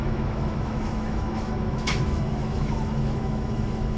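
Duewag/Kiepe B80D Stadtbahn light-rail car running: a steady low rumble with a constant hum, and one sharp click about two seconds in.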